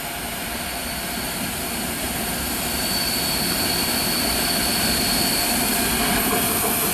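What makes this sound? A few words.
freight train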